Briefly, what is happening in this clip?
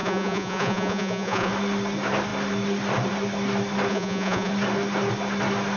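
Bosch WAB28220 front-loading washing machine turning its drum in a 30 °C quick delicates program.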